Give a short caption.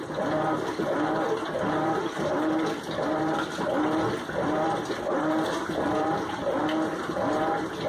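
Whirlpool Xpert System Smart Load top-load washing machine in its wash cycle, the agitator working the clothes back and forth through the water.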